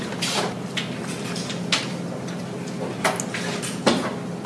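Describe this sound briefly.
Typing on a computer keyboard.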